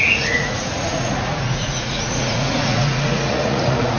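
A motor vehicle's engine rumbling low, growing louder past the middle. A bird chirps briefly at the start.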